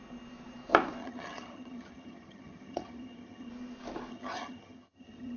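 Kitchen knife halving cherry tomatoes on a plastic cutting board: one sharp knock of the blade on the board about a second in, then a few lighter clicks and cuts.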